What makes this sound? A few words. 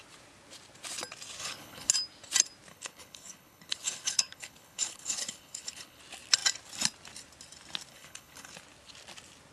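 knife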